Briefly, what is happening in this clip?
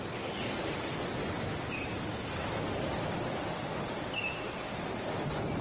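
Small surf waves breaking and washing up a sandy beach.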